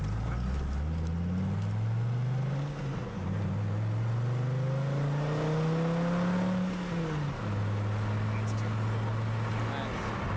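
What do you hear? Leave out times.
Dodge Viper SRT-10's V10 engine heard from inside the cabin, pulling hard through the gears. Its pitch climbs in several long rises, each ending in a sudden drop at an upshift.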